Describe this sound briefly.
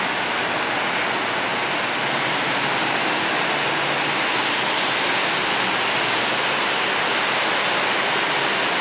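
Dornier 328 turboprop airliner on landing approach.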